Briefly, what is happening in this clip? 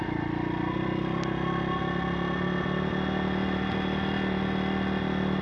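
A Stomp pit bike's YX 160cc single-cylinder four-stroke engine running on the move.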